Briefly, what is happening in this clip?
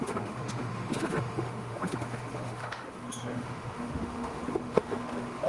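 Light clicks, taps and scrapes of a hand-held aluminium speed square and a marker being worked against masking tape on an aircraft's aluminium wing skin while layout lines are drawn, over a steady hum.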